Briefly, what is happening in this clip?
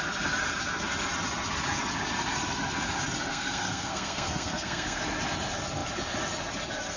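Mount Washington Cog Railway steam locomotive No. 9 Waumbek under way at slow speed: a loud, steady hiss of steam venting at the cylinders with a fast, even beat from the locomotive's exhaust and running gear.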